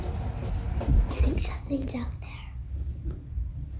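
Whispered speech, with two low thumps, one at the start and one about a second in.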